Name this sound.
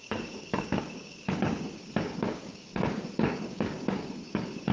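fireworks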